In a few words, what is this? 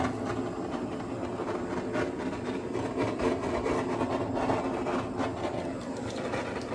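dryer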